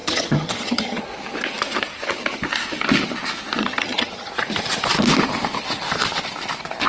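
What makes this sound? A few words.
plastic bag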